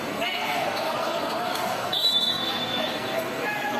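Gym crowd chatter with short sneaker squeaks on the court. A little past halfway a referee's whistle sounds one steady high blast lasting just over a second.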